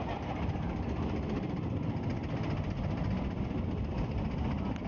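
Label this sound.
roller coaster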